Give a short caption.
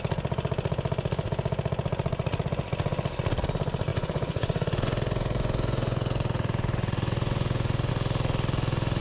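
Briggs & Stratton 6.5 hp Intek OHV single-cylinder engine of a homemade mini bike running under way, with a rapid steady pulsing. Its note shifts up and down several times as the throttle is worked.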